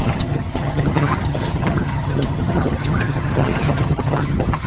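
Wind buffeting the microphone over a steady low rumble of mountain-bike tyres rolling fast down a dirt trail, with frequent clicks and rattles from the bike as it goes over bumps.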